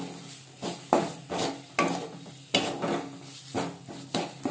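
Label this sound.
stirring spatula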